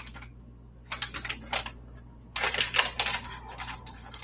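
A few light clicks, then, from about two and a half seconds in, a rapid crackling rustle of a clear plastic ingredient packet being handled over a blender jar.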